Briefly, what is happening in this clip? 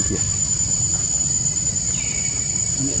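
Insects shrilling in a steady, high-pitched drone on one unchanging tone.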